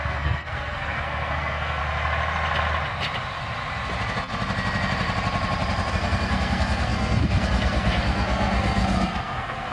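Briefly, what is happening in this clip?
Kenworth W900 dump truck's Caterpillar 3406E inline-six diesel running as the truck drives up, growing louder as it nears, its note dropping and climbing again several times.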